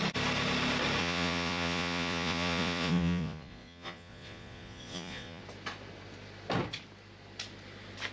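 Honda G23 VTEC four-cylinder, swapped into a Civic, idling steadily, then shut off about three seconds in. A few light clicks and one sharper knock follow.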